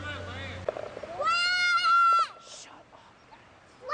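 A person's loud, drawn-out yell, held steady for about a second starting about one and a half seconds in, with a second, shorter yell that rises and falls at the very end.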